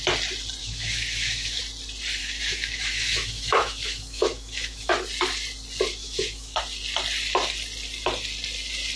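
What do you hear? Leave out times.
Kimchi fried rice sizzling in a nonstick frying pan while a spatula stirs and turns it, knocking and scraping against the pan many times.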